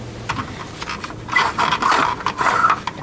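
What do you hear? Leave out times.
A person's heavy breathing, with a few small knocks and some rustling and scraping of things being handled.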